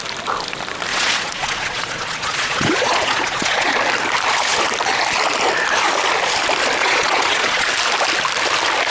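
Legs wading knee-deep through floodwater, the water swishing and splashing in surges about every second or so with each stride.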